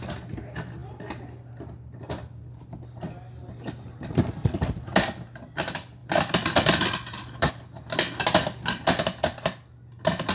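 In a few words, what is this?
toy truck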